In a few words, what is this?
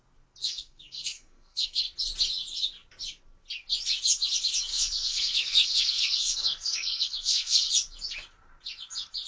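sparrow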